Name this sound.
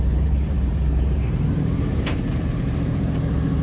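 airboat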